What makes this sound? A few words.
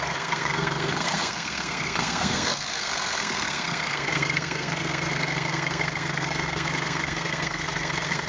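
diesel engine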